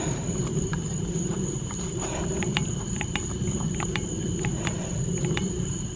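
Crickets trilling steadily at night, a high steady tone with a lower one beneath it, over a low rumble, with scattered faint clicks.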